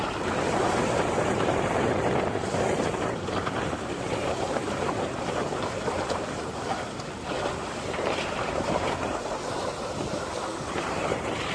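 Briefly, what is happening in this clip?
A vehicle driving slowly: steady engine and tyre rumble on a wet road, heard from inside with wind buffeting the microphone.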